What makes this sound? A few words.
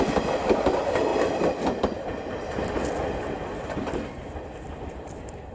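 steam train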